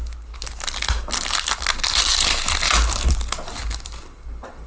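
A hockey card pack's foil wrapper being torn open and crinkled by hand: a dense crackle lasting about three and a half seconds, loudest just past the middle.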